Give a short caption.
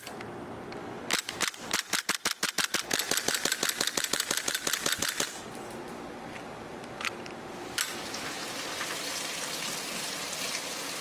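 ICS BLE XPD gas blowback airsoft pistol firing: a few single shots.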